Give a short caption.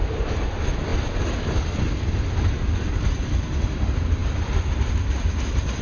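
Freight cars of a mixed manifest train (covered hoppers, tank cars and autorack cars) rolling past on steel rails: a steady rumble of wheels on track.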